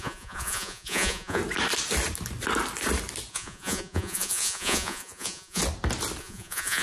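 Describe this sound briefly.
Hands squishing, stretching and pressing a thick glossy slime mixed with clay, giving runs of small sticky clicks and crackles.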